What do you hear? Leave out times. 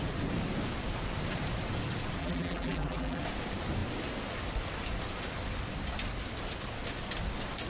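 Heavy rain falling steadily, with many fine drop ticks, and low thunder rumbling now and then.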